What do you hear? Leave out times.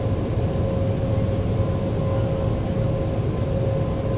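Jet airliner cabin noise while taxiing: the engines at low taxi power give a steady low rumble with a constant whine over it.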